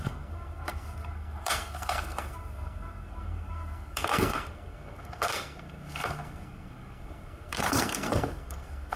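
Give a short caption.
Toy cars and their packaging being handled: scattered clicks, taps and short plastic rustles at irregular intervals.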